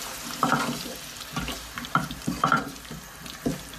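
Wooden spatula stirring and scraping a thick onion and spice paste in an aluminium pot, in irregular strokes, the loudest a little past two seconds in, over a soft sizzle of the paste frying in oil as the spice powders cook.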